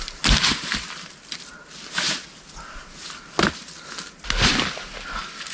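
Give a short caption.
Footsteps rustling through dry fallen leaves while dead wood is handled, with four sharp cracks of sticks or branches.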